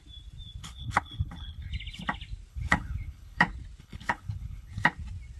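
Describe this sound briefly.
Diced eggplant sizzling in hot oil in a frying pan while a wooden spatula stirs and scrapes it out.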